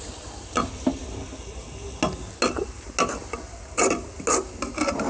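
Steel spoon stirring rice in sugar syrup in a steel pot, clinking and knocking against the pot about eight times at an irregular pace over a faint steady hiss.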